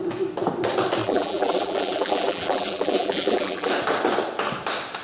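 Scattered applause from a small audience: irregular handclaps, several a second, thinning out near the end.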